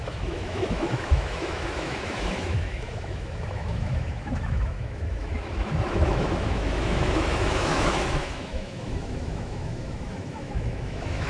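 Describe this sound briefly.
Sea waves washing onto a shore.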